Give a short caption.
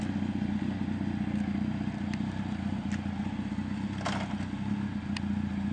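Kawasaki ZX-10R sport bike's inline-four engine idling steadily.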